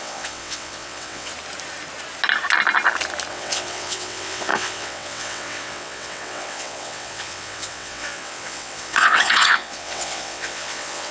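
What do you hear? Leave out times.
A metal spoon stirring and scraping in a coconut-shell bowl of chilli fish sauce.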